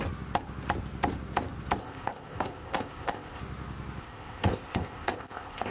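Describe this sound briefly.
Cleaver chopping raw pork into mince on a thick round wooden chopping block.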